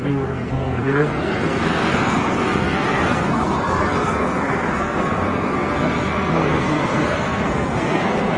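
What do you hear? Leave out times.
Oxy-acetylene cutting torch flame burning with a steady hiss, held at an even level throughout.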